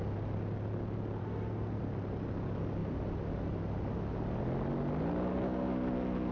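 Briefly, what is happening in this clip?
Scout paramotor's two-stroke engine and propeller running in flight, with wind rushing over the microphone.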